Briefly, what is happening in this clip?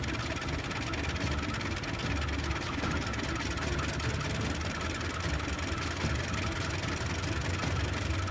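CC 201 diesel-electric locomotive's engine running steadily as the locomotive pulls away, a low, even drone.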